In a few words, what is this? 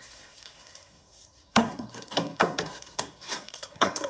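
aerosol can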